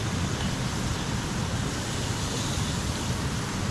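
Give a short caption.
A stream running in a steady rush of water.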